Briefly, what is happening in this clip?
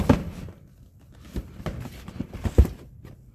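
Rummaging through a storage unit's contents: irregular knocks, clicks and rustles of objects and packaging being handled and set down.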